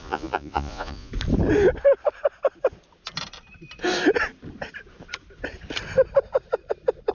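Baitcasting reel being cranked, a rapid run of ticks, with a cast partway through and then more reeling.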